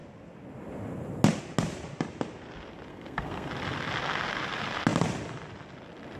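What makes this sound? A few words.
fireworks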